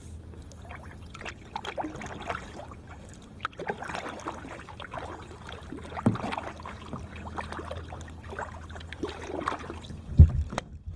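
Kayak paddling: the paddle blades dipping, splashing and dripping in uneven strokes. A low thump near the end is followed by a sharp click.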